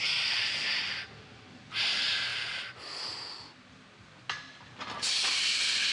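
A weightlifter's forceful breaths, loud and hissing, about four in a row of roughly a second each: he is taking big breaths to brace his trunk under a loaded barbell before descending into a squat.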